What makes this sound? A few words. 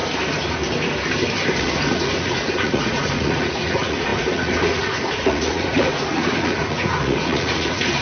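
pouring water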